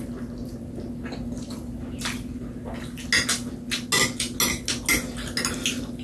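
Chopsticks and tableware clicking against plates during a meal: a few scattered light clicks, then a cluster of sharper clicks and knocks from about three to five seconds in, over a faint steady hum.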